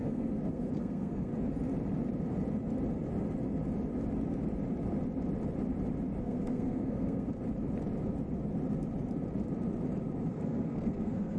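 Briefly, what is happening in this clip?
Airbus A320-214's CFM56 turbofan engines at takeoff thrust, heard from inside the cabin: a steady, loud roar through the takeoff roll and climb-out.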